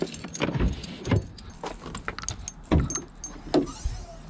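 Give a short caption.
Car keys jangling in hand with a run of sharp clicks and knocks as a car's hood release is pulled and the bonnet latch worked.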